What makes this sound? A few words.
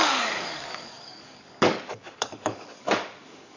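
heat gun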